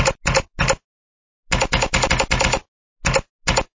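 Computer keyboard typing: about a dozen keystrokes, three spaced ones, then a quick run of about seven, then two more, with dead silence between them.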